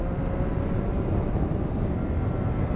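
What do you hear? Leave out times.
Triumph Street Triple S 660 A2's three-cylinder engine pulling hard under way.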